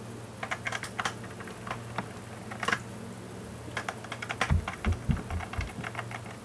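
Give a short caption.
Irregular small clicks and taps of a precision screwdriver and screws being worked out of a robot vacuum's plastic top cover and set down on the desk.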